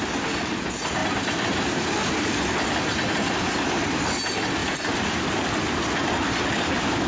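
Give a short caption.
A freight train of tank cars rolls past at close range, with a steady rumble and clatter of wheels on the rails.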